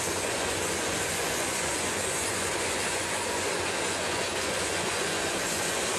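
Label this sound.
freight train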